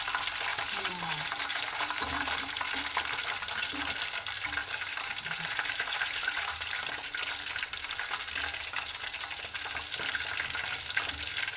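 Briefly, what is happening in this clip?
Chicken pieces deep-frying in hot oil in a stainless steel pot: a steady sizzle with fine crackling.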